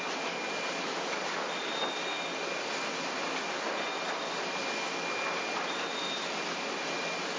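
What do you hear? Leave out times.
Sawmill board-handling machinery running: chain transfer conveyors and rollers moving boards, a steady dense clatter with a thin high whine held throughout and brief higher squeals on and off.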